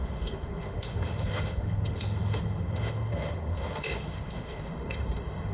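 Eating by hand from a stainless steel plate: fingers squishing and mixing rice with curry, with scattered small clicks and one sharper tap on the plate a little after three and a half seconds in.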